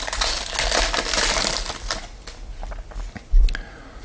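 Foil wrapper of a trading-card pack crinkling and tearing as it is ripped open by hand, densest in the first two seconds and then dying down to a light rustle. A short, low thump sounds near the end.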